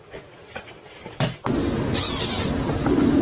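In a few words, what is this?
caterpillar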